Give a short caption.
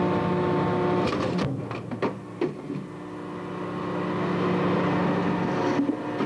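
Schwabe DG75 straight-ram hydraulic platen press running.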